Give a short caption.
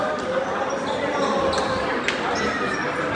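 Basketball gym during a stoppage: a steady murmur of crowd and player voices.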